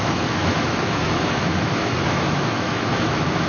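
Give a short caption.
Bombardier Innovia APM 100 people-mover car running on rubber tyres along its concrete guideway, a steady rolling noise with a low hum, heard from inside the car.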